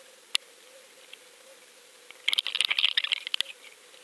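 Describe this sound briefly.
Underwater recording.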